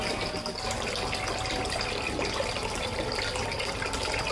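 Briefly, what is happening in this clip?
Small cement tabletop waterfall fountain running: water pouring from bowl to bowl and splashing into the basin below, a steady trickling splash.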